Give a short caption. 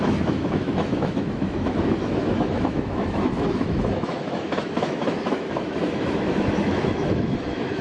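A train rolling past close by, its wheels clicking over the rail joints in a steady rolling rumble.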